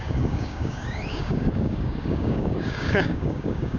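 Wind buffeting the microphone of a camera on a moving bicycle, a steady low rumble, with a faint rising whistle about a second in.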